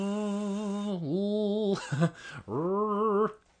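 A man humming three held notes on about the same pitch, each under a second, with a slight wobble. They are voiced consonants such as "mm", sustained to show that they can carry a tune.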